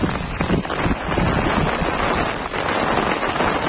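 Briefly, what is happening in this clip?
Heavy monsoon rain pouring down steadily: a dense, even hiss of rain on flooded rice paddies, with an uneven low rumble of wind on the microphone.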